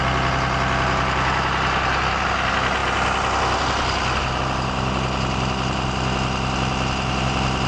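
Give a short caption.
Cummins 5.9-litre inline-six turbo diesel of a rear-engine Blue Bird All American school bus idling steadily, heard up close at the open engine compartment.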